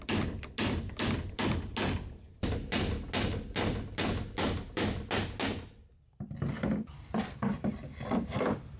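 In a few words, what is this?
hatchet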